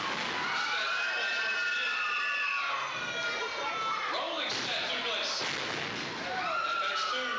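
Wrestlers' bodies thudding onto the wrestling ring mat, a heavy slam just after the start and several more thuds later on, over spectators shouting and calling out.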